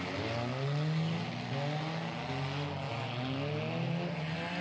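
Engines of several small demolition derby cars revving hard over and over, their pitches rising and falling against each other.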